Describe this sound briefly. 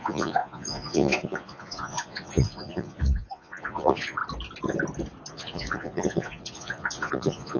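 Marina water splashing and dripping in small, irregular splashes.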